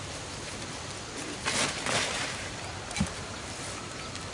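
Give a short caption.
Dry corn stalks and leaves rustling as they are handled, with a few short sharp cracks.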